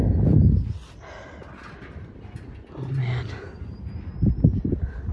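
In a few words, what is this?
wind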